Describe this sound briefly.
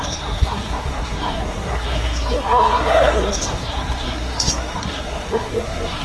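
Songbirds chirping and singing throughout.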